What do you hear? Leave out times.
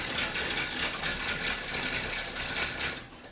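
Wooden gears and ratchet pawls of a scroll-sawn wooden mechanical calendar clattering steadily as the mechanism is run.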